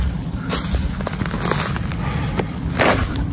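Footsteps through leaf litter and undergrowth on a woodland floor, scattered light crackles and rustles, with a louder rustle shortly before the end.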